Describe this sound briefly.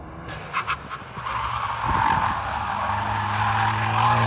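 Honda Civic Type R cornering hard on track.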